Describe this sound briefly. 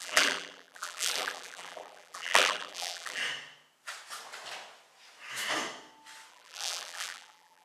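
Karate gi snapping and swishing as a Shotokan kata (Heian Yondan) is performed.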